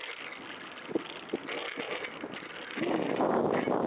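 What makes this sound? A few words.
bicycle ride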